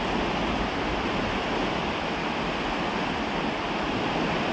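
Steady rushing noise of wind and flowing river water, even and unbroken.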